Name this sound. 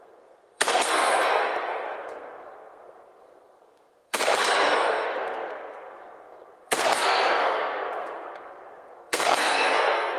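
rifle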